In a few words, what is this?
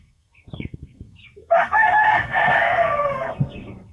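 rooster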